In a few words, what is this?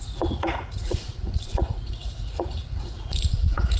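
kitchen utensils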